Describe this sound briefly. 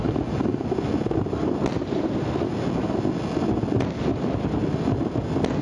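Aerial firework shells bursting in a dense barrage, their booms running together into a continuous low rumble, with a few sharper cracks standing out here and there.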